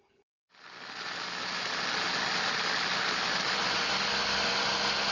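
Electric blender starting up less than a second in and running steadily, grinding fried peanuts with water into a paste for peanut sauce. It grows louder over its first couple of seconds and then holds, with a steady motor hum under the grinding.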